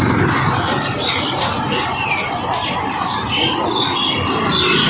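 Short bird chirps over the steady background noise of an open-air market.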